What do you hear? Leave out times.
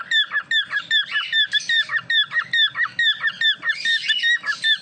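Cockatiel chicks begging while the hen feeds them.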